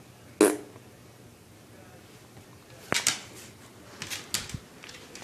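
A husky stirring and getting up right beside the microphone on a hard floor: one sharp knock about half a second in, then a quick cluster of clicks and knocks a few seconds later.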